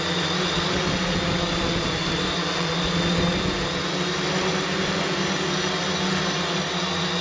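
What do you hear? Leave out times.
Electric motors and propellers of a multirotor drone, heard from its onboard camera: a steady motor whine with high tones.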